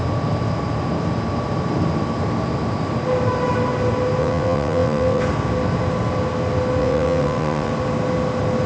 Here is a recording of a tannery factory during the drying process of the skins. Some worker talking in the background